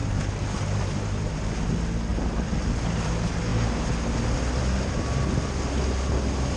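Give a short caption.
Tohatsu MFS50 four-stroke outboard motor running close by with the boat under way, over the rush of wake and spray against the hull and wind on the microphone.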